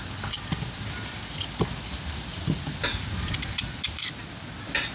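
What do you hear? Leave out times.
Scattered, irregular clicks, knocks and light clinks of a knife and cooking utensils as vegetables and seasonings are cut up and handled, with a steady faint hiss underneath.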